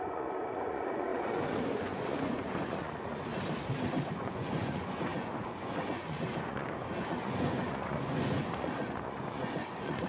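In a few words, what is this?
train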